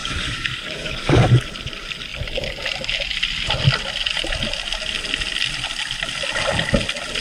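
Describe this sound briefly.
Water sloshing and gurgling around a snorkeller, with irregular low knocks and thumps.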